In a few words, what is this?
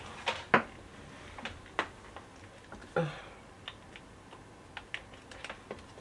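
handling noise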